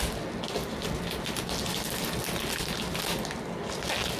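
Plastic mailer pouch crinkling faintly under the hands as its glued flap is picked at and peeled open, with scattered small crackles and one sharper click about three seconds in.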